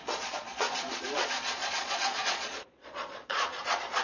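Hand wire brush scrubbing surface rust off a steel bumper reinforcement beam in rapid back-and-forth strokes, several a second. The scraping breaks off briefly near three seconds and then starts again.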